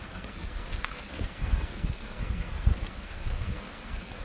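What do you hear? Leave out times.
Small garden-pond waterfall splashing steadily into the pond.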